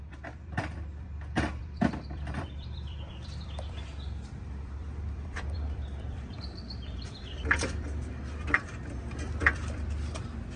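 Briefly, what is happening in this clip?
Scattered metallic clicks and knocks of tools and car parts over a steady low hum, ending in a short run of rapid metal clinking and rattling as a steel floor jack is worked under the car.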